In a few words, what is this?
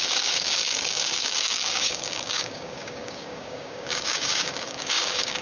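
plastic bag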